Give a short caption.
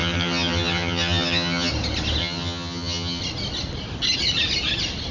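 Orange-chinned parakeets chattering in a steady stream of rapid, high chirps and squeals.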